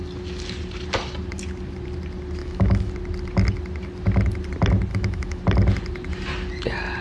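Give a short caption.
Dull knocks and thumps, about six of them, from a gloved hand bumping the recording phone or the table, over a steady low hum.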